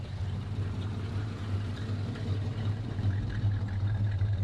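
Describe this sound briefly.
1953 Studebaker Commander's V8 idling, its exhaust note heard at the tailpipe as a steady low hum.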